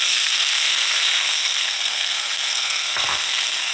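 Wet pepper-and-onion stir-fry vegetables sizzling steadily in smoking-hot oil in a nonstick frying pan on high heat, the wet hiss of their moisture steaming off. A brief knock about three seconds in.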